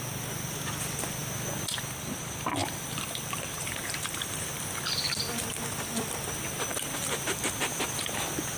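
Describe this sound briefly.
Close-up eating sounds: scattered sharp clicks and smacks of mouth chewing and fingers tearing roast chicken meat.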